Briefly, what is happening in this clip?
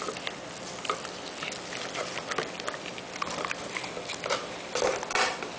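Handling sounds as a block of handmade soap is worked loose from a white plastic mold by hand: scattered small clicks and rustles.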